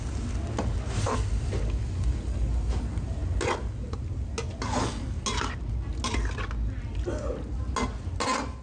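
Metal wok ladle scraping and clanking against a wok as beef and vegetables are stir-fried, over a light sizzle. The strokes come irregularly, with the loudest pair of scrapes near the end.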